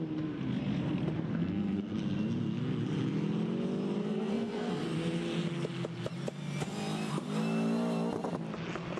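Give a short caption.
Subaru Impreza rally car's flat-four engine revving hard as it is driven through a tight circuit, its pitch climbing and falling repeatedly with gear changes and corners.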